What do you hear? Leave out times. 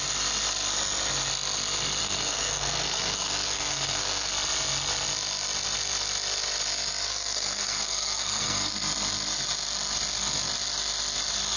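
KM electric straight-knife cloth cutting machine running steadily as its upright blade cuts through a thick stack of layered fabric, giving a constant high-pitched motor whine.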